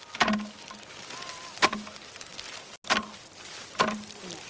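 Wooden digging stick thudding into garden soil: four strokes, about one every second and a half.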